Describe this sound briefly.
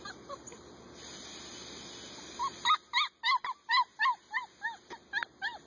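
An animal calling.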